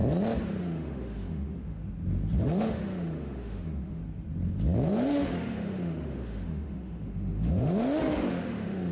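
Alfa Romeo 156 GTA's 3.2-litre V6 blipped four times from idle, each rev rising sharply and dropping back, about every two and a half seconds. It breathes through an Orque straight pipe in place of the catalytic converter and an Orque rear muffler.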